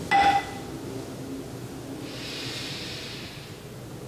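A small metal meditation bell struck once, a bright ring that dies away within a second, sounding the start of a meditation sit. About two seconds later comes one long, soft breath.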